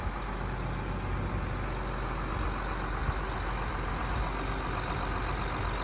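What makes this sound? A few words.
tractor engine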